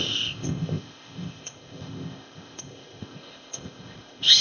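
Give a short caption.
Roadside hawk calling.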